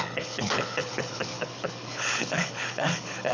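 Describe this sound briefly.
A ladder knocking and clicking under a man's feet and hands as he climbs it.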